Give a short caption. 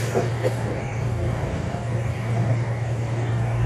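Fishing boat's engine running steadily with a deep hum, over a constant rushing noise, with a few short sharp knocks scattered through.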